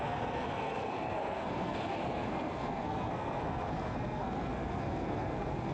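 Wind buffeting the microphone of a camera moving at cycling pace: a steady, low rushing noise.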